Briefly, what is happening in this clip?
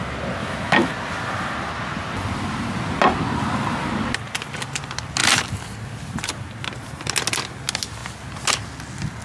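Bottles set down one after another on a wooden table, a sharp knock each time, five in all, with lighter clatter between them, over a steady background hum.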